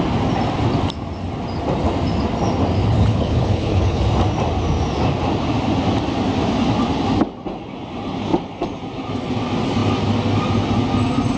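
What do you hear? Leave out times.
Hankai Tramway street tram running past on its track: a steady rumble of motor and wheels on rail.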